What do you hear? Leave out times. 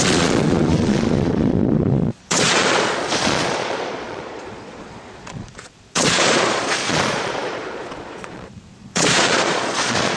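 Gunshots from a firearm at target practice.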